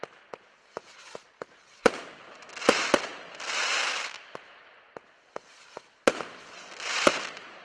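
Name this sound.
firework cake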